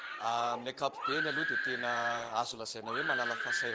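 A man's voice speaking, with long drawn-out vowels held for about a second at a time between shorter syllables.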